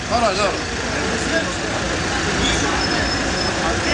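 A van's engine idling close by in a steady, dense rumble, with a voice cutting in briefly about half a second in.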